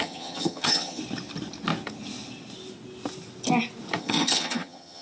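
A few sharp, light clicks and knocks of small objects being handled, spaced about a second apart, between quiet stretches.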